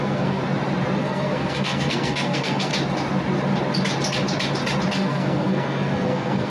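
A steady low hum, with two runs of quick, sharp clicks in the middle, about six a second, each run lasting just over a second.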